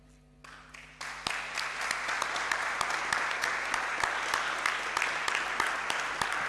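Audience applause in a large hall, starting about half a second in and building quickly to a steady level, with single sharp claps close to the microphone standing out.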